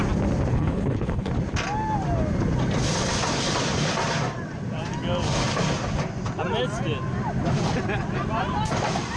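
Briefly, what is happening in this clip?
On-ride sound of a steel roller coaster: heavy wind buffeting the camera over the rumble of the train.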